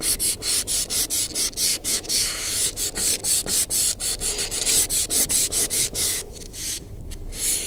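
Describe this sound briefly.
A rolled-up paper tissue rubbed back and forth over 2B graphite pencil shading on paper, blending it smooth.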